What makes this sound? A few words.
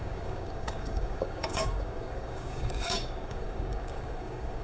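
steel bowl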